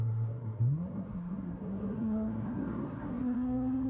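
Supercharged Honda S2000's four-cylinder engine heard from inside the cabin. It runs at a steady note, then the revs jump sharply about a second in as it is shifted down, step up again about two seconds in, and climb steadily under acceleration.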